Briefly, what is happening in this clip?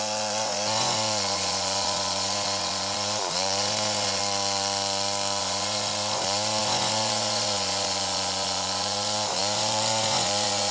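Stihl 381 two-stroke chainsaw running at full throttle, ripping lengthwise through a large red meranti log.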